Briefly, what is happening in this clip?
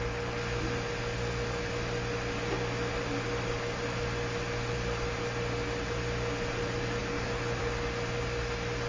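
Steady electrical hum with a clear high tone over a hiss, with no other events.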